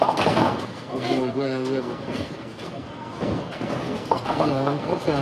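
Speech: people talking, with a few faint knocks in between.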